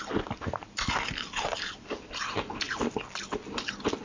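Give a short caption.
Slushy ice from a frozen water bottle being bitten and chewed: a steady run of irregular crisp crunches and crackles.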